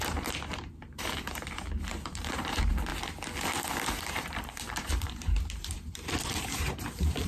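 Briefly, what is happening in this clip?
Plastic mailer bag crinkling in irregular bursts as it is handled and opened by hand.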